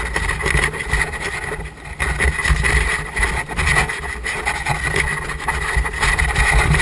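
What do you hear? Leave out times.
Mountain bike riding fast down a rough dirt forest trail, heard from a camera on the rider. A continuous jolting rattle of bike and camera over bumps, with tyre noise and a low rumble. It starts abruptly as the ride sets off.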